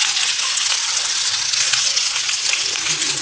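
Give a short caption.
Hot oil sizzling steadily with fine crackles in a frying pan where mud carp pieces have been pan-fried.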